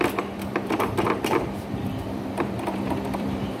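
Metal clicks and knocks from a Makita chisel mortiser and its homemade sliding clamp carriage as they are pressed and worked by hand to test how tightly the clamp holds. The knocks come thickest in the first second and a half, over a steady low hum.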